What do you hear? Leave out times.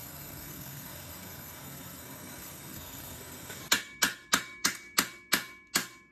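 About ten sharp metal-on-metal knocks in quick succession, each with a short ring, as the pit bike's steel fork triple clamp is worked onto the steering stem.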